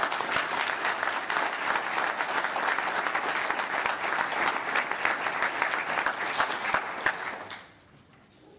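Audience applauding: dense clapping that starts at once and dies away about seven and a half seconds in, leaving quiet room tone.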